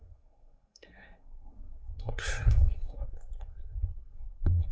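Clicks and low bumps from a small object being handled close to a desk microphone, with a short hiss about two and a half seconds in.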